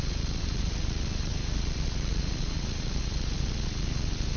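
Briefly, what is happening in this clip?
Cessna 172's engine and propeller running at steady power in flight, a low even drone under a steady static hiss.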